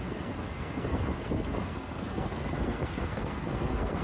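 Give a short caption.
Steady road noise of riding a two-wheeler through town traffic: a low rumble of engine, tyres and wind on the microphone.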